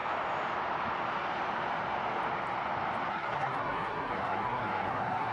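Small radio-controlled model plane's motor and propeller running steadily.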